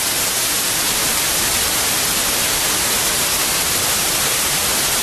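Loud television static: an even white-noise hiss, strongest in the highs, that starts suddenly a moment in and holds at a constant level.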